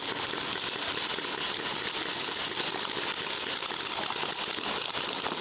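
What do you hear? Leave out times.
Dense, continuous crackle of many paintball markers firing rapidly at once.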